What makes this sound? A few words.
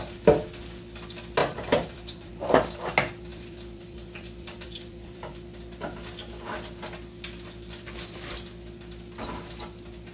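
deep fryer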